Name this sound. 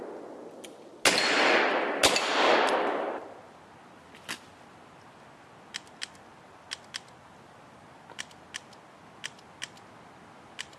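pistol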